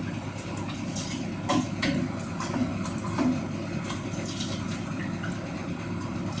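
A spoon stirring spiced ingredients in a saucepan on the hob: irregular scrapes and light knocks against the pan, over a steady low hiss like a gentle sizzle.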